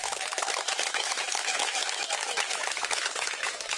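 Crowd applauding: many hands clapping at once in a dense, even patter.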